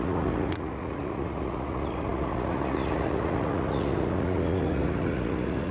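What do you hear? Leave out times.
Amtrak ACS-64 electric locomotive and its passenger cars approaching at speed: a steady low hum for most of the time.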